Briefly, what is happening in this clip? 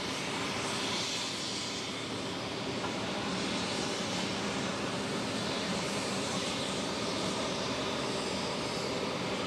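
Steam locomotive 5917, a 59 class 2-8-2, working away with its train of carriages: a steady hiss and running noise with a few rail clicks.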